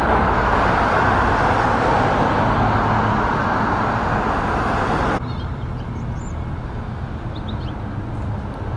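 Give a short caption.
Road traffic.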